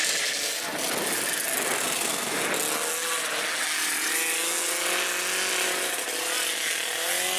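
Snowmobile engine running, its pitch wandering slowly up and down, over a steady hiss.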